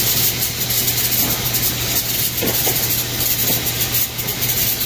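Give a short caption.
Blueberry packing-line machinery running steadily: a low motor hum under a constant hiss.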